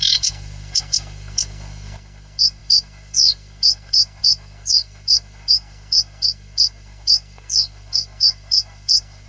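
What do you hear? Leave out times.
Ducklings peeping.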